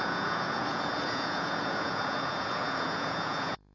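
Steady rushing noise with a faint high whine, cutting off abruptly near the end.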